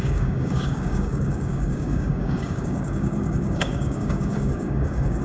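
Crickets chirring in a steady high-pitched buzz that breaks off briefly about every two seconds, over a low steady rumble, with one faint click about three and a half seconds in.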